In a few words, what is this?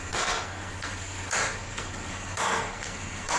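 dough slapping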